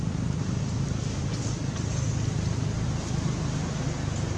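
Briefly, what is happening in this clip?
Steady low outdoor rumble at an even level, with no calls or cries standing out.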